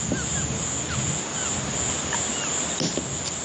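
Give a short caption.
Insects, crickets or similar, droning steadily at a high pitch.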